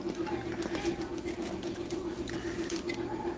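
Handling noise from a Canon AE-1 35mm film camera with its FD 50mm lens: a few faint clicks and light rustle as the lens barrel is gripped and the body is turned over. A steady low hum runs underneath.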